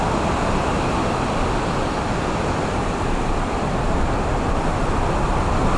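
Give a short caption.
Steady rushing of wind and breaking surf on the shore.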